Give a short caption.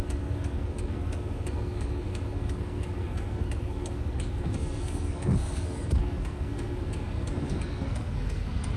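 Car driving in the rain, heard from inside the cabin.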